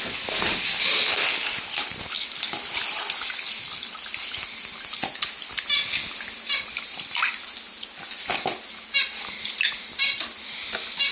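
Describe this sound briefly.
Hands pressing and kneading cornstarch in water in a plastic tub: scattered small wet clicks, drips and taps. A few louder short high squeaks stand out.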